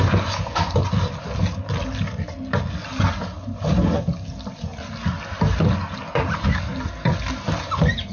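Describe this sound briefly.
Wooden spoon stirring pieces of meat in a hot stainless steel pot.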